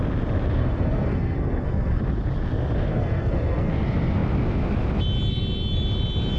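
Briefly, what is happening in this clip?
Sport motorcycle accelerating hard at wide-open throttle.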